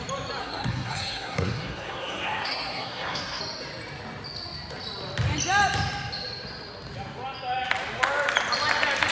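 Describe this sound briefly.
Basketball being dribbled on a hardwood gym court, with a run of short bounces, under players' and spectators' voices calling out throughout.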